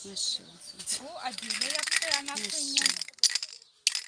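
Plastic film crackling as it is handled and pressed flat onto a table: a dense run of small clicks and rustle through the middle, thinning out near the end.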